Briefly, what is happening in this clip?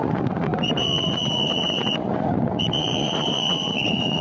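Siren of a race escort vehicle sounding.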